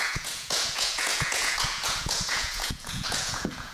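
Applause: many hands clapping at once, starting about a third of half a second in and continuing steadily, at the close of a lecture presentation.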